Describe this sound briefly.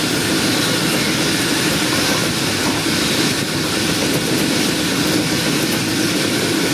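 Regional express train of n-Wagen coaches running at speed: a steady rumble of wheels on the rails.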